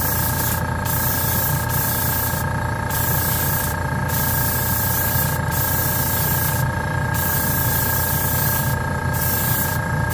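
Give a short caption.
GSI Creos PS290 trigger airbrush with a fan cap spraying primer: an air hiss that stops for a moment a dozen or so times as the trigger is eased off and pulled again. Under it runs a steady motor hum with a few constant tones.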